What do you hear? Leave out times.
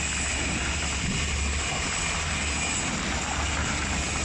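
Heavy truck running at low speed as it slowly tows a long low-bed trailer, a steady low rumble with some wind on the microphone.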